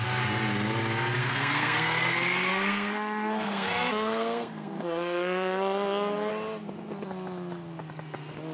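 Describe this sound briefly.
Two Peugeot 106 hatchbacks' engines revving hard, their pitch rising and falling over and over as the cars accelerate and lift off between the cones.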